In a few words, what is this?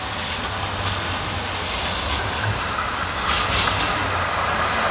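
tram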